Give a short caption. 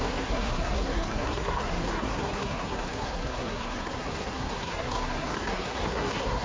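Waterfall: water rushing and splashing steadily.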